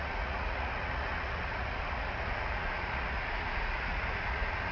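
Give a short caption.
Ikarus C42B microlight's engine and propeller running steadily in level cruise, with rushing airflow, as heard in the cockpit. A thin steady whistle sits over the noise.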